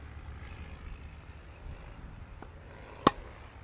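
A single sharp crack of a tennis racket's strings striking a ball, a little past three seconds in, over steady outdoor background noise.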